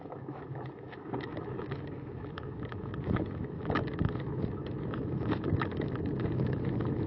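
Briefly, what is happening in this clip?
Cannondale bicycle rolling over a snowy gravel forest track: steady tyre noise with frequent small rattles and knocks from bumps.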